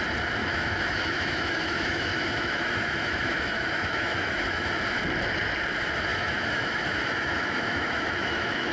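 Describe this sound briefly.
Steady rush of wind over a helmet-mounted camera's microphone during a descent under an open parachute canopy, a constant hiss with a faint whistle-like edge.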